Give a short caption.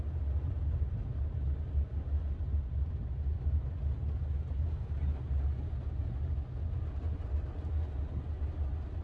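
Steady low rumble of a car driving, heard from inside the cabin.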